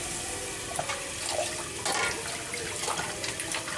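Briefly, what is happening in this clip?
Water splashing in a small steel pot on the floor, with sharp clinks of metal.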